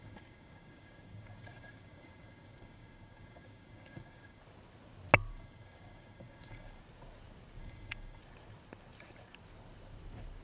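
Kayak paddling: a double-bladed paddle dips and pulls through the water in steady strokes, with small splashes and drips. A single sharp knock sounds about halfway through, the loudest thing heard.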